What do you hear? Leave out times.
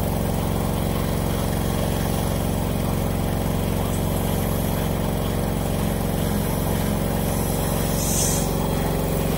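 LG FV309N front-loading washing machine running with a steady hum, its pitch holding constant, with a few faint clicks.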